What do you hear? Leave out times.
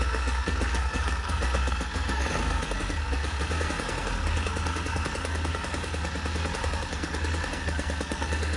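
A few faint clicks.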